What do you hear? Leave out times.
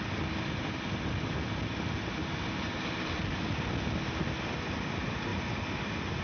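Sonalika DI-50 RX tractor's diesel engine running steadily while driving at road speed, heard close up from the driver's seat.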